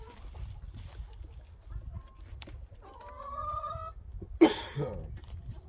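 Domestic hens clucking softly, with a longer rising call about two and a half seconds in. A sudden, brief loud sound comes about a second later.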